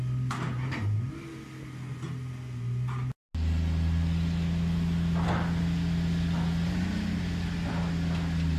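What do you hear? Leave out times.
Heavy diesel machinery running steadily under load, with scattered metal clanks of scrap steel.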